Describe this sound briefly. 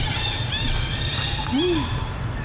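Short, high-pitched animal chirps.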